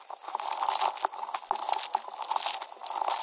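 Foil trading-card pack wrappers crinkling and cards rustling as they are handled and opened: a run of small crackles with one sharp click about halfway through.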